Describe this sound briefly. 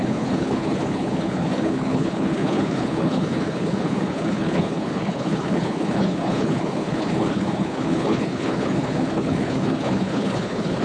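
Cessna 152's four-cylinder Lycoming engine and propeller running steadily in flight, heard from inside the cabin together with the rush of air noise.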